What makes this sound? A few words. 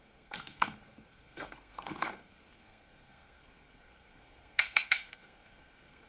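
toy stove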